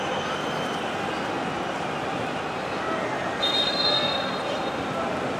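Pitch-side ambience of a football match played without a crowd: a steady, even rush of background noise. From about three and a half seconds in, a thin, high steady tone sounds over it.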